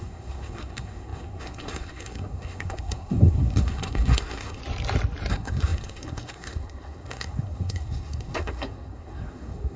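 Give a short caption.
Hands handling a plastic 12 V blade-fuse board and a small plastic bag of screws: irregular plastic clicks and taps and rustling of the bag.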